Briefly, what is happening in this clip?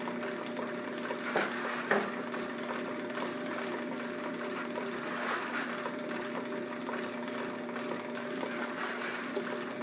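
Electric drum carder running steadily: its motor hums evenly while the belt-driven drums turn, carding fleece.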